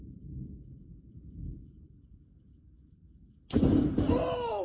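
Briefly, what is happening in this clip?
Thunder rumbling low during a thunderstorm.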